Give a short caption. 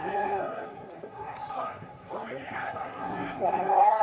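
Several people shouting and calling out at once on a rugby field, the voices overlapping and rising and falling throughout.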